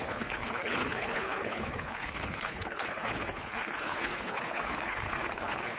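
Electric mountain bike riding over a rough gravel track: the tyres crunch and rattle over loose stones, with rumbling wind noise on the microphone and a faint steady whine from the e-bike's drive motor. A few sharper clicks come about two seconds in.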